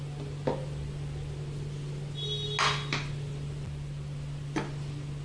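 A few knocks and clicks of a plastic personal-blender jar and its blade base being handled and set down on a glass tabletop, the loudest about two and a half seconds in with a short ring, over a steady low hum.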